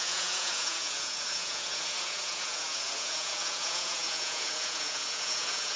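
Electric quadcopter's motors and 10-inch propellers running at takeoff and low hover: a steady whirring hiss with a propeller hum that wavers up and down in pitch as the throttle shifts.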